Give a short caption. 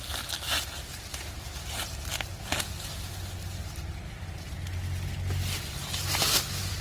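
Dry corn leaves and husks rustling and crackling, with irregular sharp snaps, over a steady low rumble.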